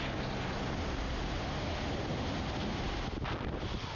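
Loud, steady rush of air buffeting a camera microphone worn in wingsuit flight.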